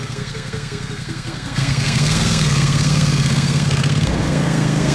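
Ducati XDiavel's V-twin engine running at low revs as the motorcycle rides up and passes close by. It gets much louder about two seconds in and stays loud, its pitch dipping and then rising a little near the end.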